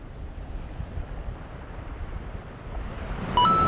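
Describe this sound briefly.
Surf and wind buffeting the microphone.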